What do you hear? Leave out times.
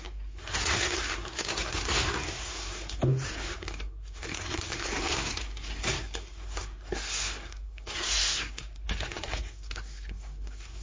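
A plastic shopping bag and wrapping paper rustling and crinkling as wrapped parcels are lifted out and handled, with a few sharp knocks on the table.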